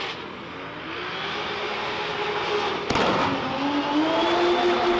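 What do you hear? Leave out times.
Turbocharged VW VR6 engines revving hard in a series of short clips.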